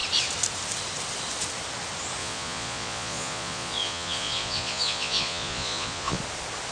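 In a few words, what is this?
chick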